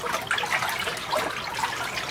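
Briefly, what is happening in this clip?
Water sloshing and splashing as a hand stirs it vigorously in a large plastic tote of about 18 gallons, mixing in hydroponic nutrient, with continual small splashes.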